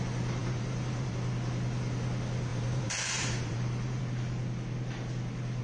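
Steady low machine hum with an even hiss, like a running fan or appliance, with one short scratchy burst a little past halfway through.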